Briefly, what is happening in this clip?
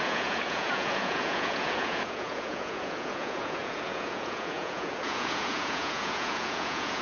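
Rushing water of a muddy river swollen by flood after days of rain, a steady loud rush. Its level and tone change abruptly several times.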